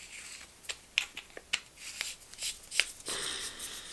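Light, irregular clicks and scrapes of a Modlite weapon light's metal head being screwed back onto its body by hand after the battery is put in.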